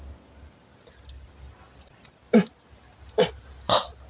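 A glass pasta-sauce jar being handled and opened: a few faint clicks, then three short knocks and clicks in the last two seconds, the last the sharpest.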